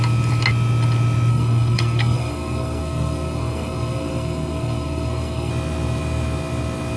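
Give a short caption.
A steady low hum.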